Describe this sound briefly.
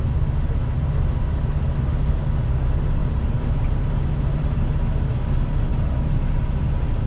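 Seoul city bus running, heard inside the cabin from the rear seat: a steady low engine and road rumble with a faint steady high tone over it.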